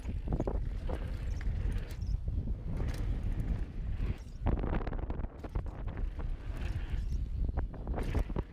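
Heavy wind buffeting on a GoPro's microphone during a fast downhill mountain-bike descent, over the hiss of tyres on loose dirt and gravel. Frequent sharp clacks and rattles come from the bike jolting over the rough trail.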